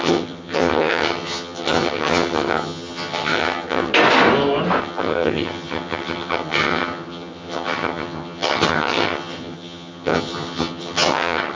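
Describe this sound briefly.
Foosball table in play: irregular sharp knocks and bangs as the ball is struck by the rod figures and hits the table walls, with rods banging against their stops. During the rally a goal is scored.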